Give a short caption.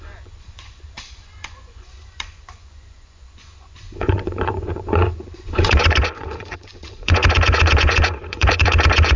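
Paintball markers firing rapid strings of shots.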